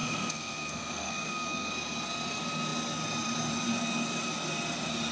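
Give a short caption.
Portable electric seaming machine running steadily as it travels along and crimps the seam joining two curved K-span steel arch roof panels: a steady high whine over a lower motor hum.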